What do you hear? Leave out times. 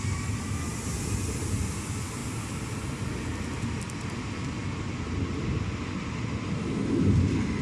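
Alstom Regiolis regional train pulling out and accelerating away.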